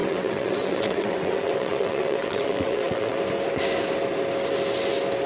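Steady background hum with one held tone, with a few faint clicks and rustles from hands handling an opened laptop's aluminium case.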